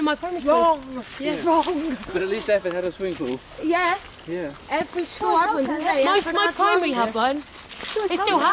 Walk Three: Muga and swimming pool
UK, 4 October 2010